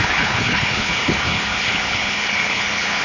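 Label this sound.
pressure washer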